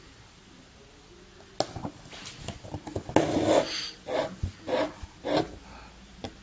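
Doubled embroidery thread being drawn through fabric stretched in an embroidery hoop as satin-fill lines are stitched: a run of short scratchy pulls, about two a second, starting about two seconds in.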